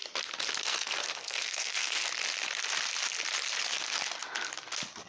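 Clear plastic wrapper crinkling and crackling as it is handled and pulled off a boxed pencil case, dying away near the end.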